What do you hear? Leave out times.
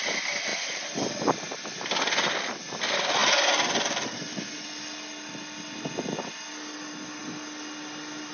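Metal lathe turning a welded steel shaft, its cutting tool machining down the weld bead at the joint: stretches of cutting noise broken by many sharp knocks.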